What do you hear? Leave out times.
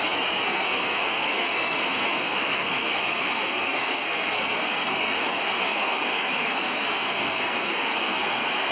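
Small waterfall of many thin streams spilling over a rocky step and splashing onto rocks and into a shallow pool: a steady rush of falling water, more hiss and splash than deep rumble.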